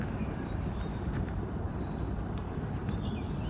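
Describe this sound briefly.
Outdoor ambience.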